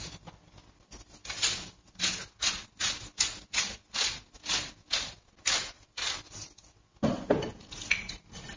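Wooden pepper mill grinding black pepper, a run of rasping twists at about two a second. Near the end, hands rub and squeeze wet raw chicken pieces in a plate to mix in the seasoning.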